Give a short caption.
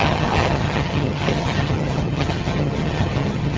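Karaikal Express passenger train running at speed, heard from beside its coaches: a steady loud rumble of wheels on rail, with rhythmic clickety-clack over the rail joints.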